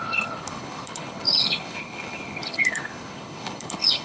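A few faint clicks of a computer mouse and keyboard, some in quick pairs, as fields in a software dialog are edited. Faint thin high chirps sound in the background.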